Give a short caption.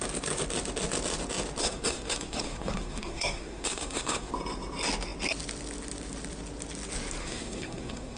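Kitchen handling sounds: scattered clicks, taps and scrapes of a spatula and utensils against a metal griddle and a plate, a few of them sharp.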